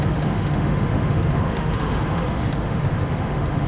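A few sparse computer keyboard key clicks, over a steady low hum of room noise.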